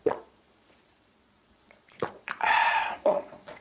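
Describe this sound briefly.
Close-miked eating sounds: chewing and swallowing with scattered short wet mouth clicks.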